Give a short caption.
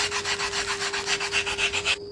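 Edge of a leather knife sheath being sanded with a hand-held abrasive strip.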